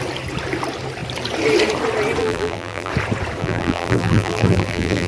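Floodwater flowing and sloshing, with uneven low knocks and thumps in the second half.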